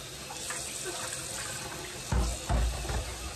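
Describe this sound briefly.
Kitchen tap running steadily into a stainless steel sink while dishes are washed by hand, with a few sharp knocks and clinks of a glass bowl and a ceramic mug against the sink.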